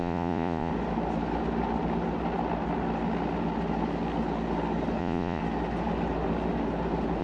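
Large Mil Mi-17-type transport helicopter hovering low overhead: loud, steady rotor and turbine noise with an even throb.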